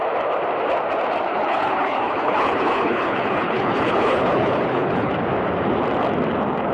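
Loud, steady roar of a formation of four jet aircraft flying past low overhead, swelling slightly in the middle as they pass.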